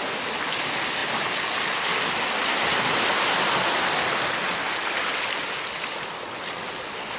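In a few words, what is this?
ocean waves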